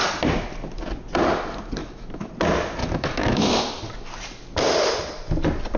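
Plastic clips of a Tesla Model 3's active cooling shroud snapping into place on the radiator and fan-shroud module as hands press it down: several sharp clicks and knocks, with the scrape and rub of the plastic parts being handled in between.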